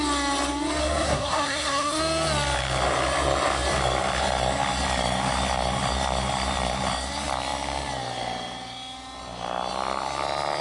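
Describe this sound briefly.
OS 50 two-stroke glow engine and rotor blades of a Miniature Aircraft Fury 55 radio-control helicopter in aerobatic flight, the engine pitch rising and falling constantly as it flips and passes.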